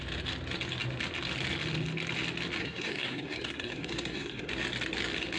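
Stir-fried vegetables (bitter melon, broccoli, eggplant) sizzling and crackling in a hot pan, with soy sauce just added.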